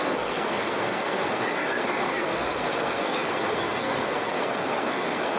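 Steady wind and water noise, with a few faint, short bird chirps between about one and a half and three and a half seconds in.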